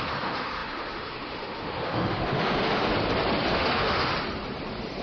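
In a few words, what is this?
ambient noise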